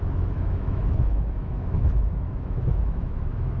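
Steady low rumble of road and engine noise inside the cabin of a 2019 Toyota 4Runner cruising at highway speed while towing a heavy enclosed trailer.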